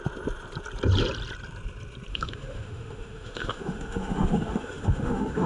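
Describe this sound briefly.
Underwater sound picked up by a diver's camera: water gurgling and rushing, with irregular thumps and swishes of movement through the water, over a faint steady hum.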